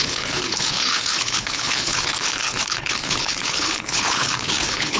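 Paper burger wrapper crinkling and rustling as it is unwrapped by hand: a continuous run of small crackles.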